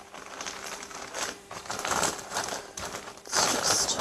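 Plastic crinkling and rustling as skeins of yarn stored in plastic bags are handled and moved around in a cabinet, with a louder burst of crinkling near the end.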